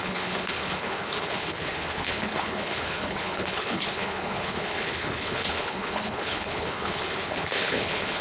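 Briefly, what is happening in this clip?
Tropical forest insects droning steadily at a high pitch.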